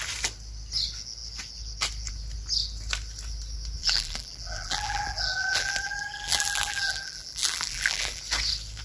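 A rooster crowing once, faintly: one long held call starting about halfway through, over short high chirps that repeat about once a second.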